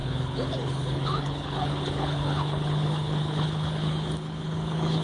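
Dodge 2500 turbo-diesel pickup pulling a sled under full load, the engine held at high revs in a steady drone.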